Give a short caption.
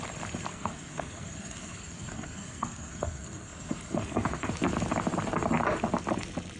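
Sugar syrup bubbling at a steady boil around peach halves in a small saucepan, a dense crackle of popping bubbles.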